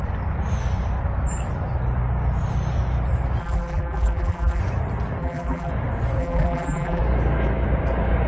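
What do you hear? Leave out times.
Steady low rumble of outdoor background noise.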